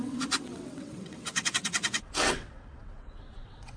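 Ratcheting tool clicking rapidly in two short runs, about a dozen clicks a second, as a fastener is turned while fitting a table to the Jeep's tailgate. A short scrape follows about two and a half seconds in.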